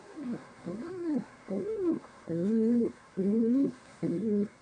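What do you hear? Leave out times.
Domestic pigeon cooing while being stroked.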